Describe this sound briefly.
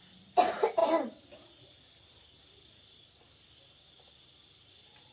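A person coughing in three loud bouts.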